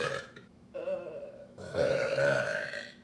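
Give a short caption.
A young woman burping loudly.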